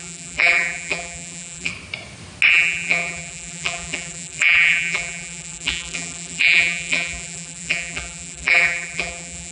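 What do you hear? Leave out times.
Finger snaps in a steady rhythm, each sharp and bright with a short ring of hall reverberation.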